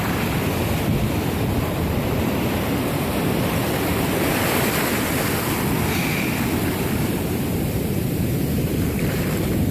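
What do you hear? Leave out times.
Ocean surf breaking and washing up the shore in foam, a loud, steady rushing that swells and eases as each wave comes in.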